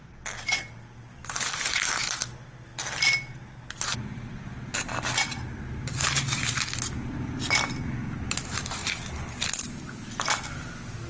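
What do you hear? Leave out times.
Crushed ice being dropped into a glass in many short, irregularly spaced pours, each a brief crunch and rattle of ice, landing on muddled lime and mint.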